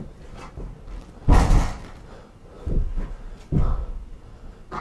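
Several knocks and thumps in a small room. The loudest comes about one and a half seconds in, with quieter ones near three and four seconds and again near the end.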